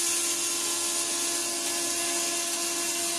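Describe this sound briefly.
Steady industrial machinery hum.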